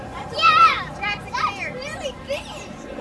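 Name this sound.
children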